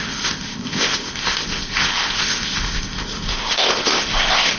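Plastic packing wrap rustling and crinkling as a small wrapped item is unwrapped by hand, with a louder crinkle about four seconds in.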